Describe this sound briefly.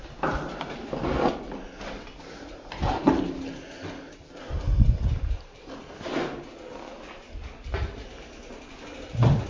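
Irregular knocks, rattles and scuffs of a loaded e-bike being wheeled over rough ground and into a small brick bunker, with footsteps and rustling. A few louder thumps stand out.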